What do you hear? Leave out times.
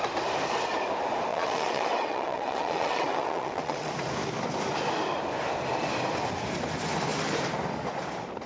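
Container freight wagons rolling past at close range, with steady wheel-on-rail noise and repeated clicks of the wheels over the rail joints.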